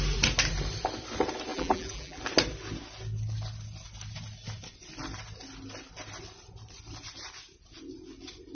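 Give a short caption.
A disposable face mask rustling and rubbing as it wipes a phone, with scattered clicks and taps of the phone being handled.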